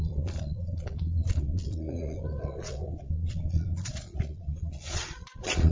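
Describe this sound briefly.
Footsteps and the rustle of grass and leaves as someone walks along a field path and into undergrowth, with irregular small clicks over a low steady rumble.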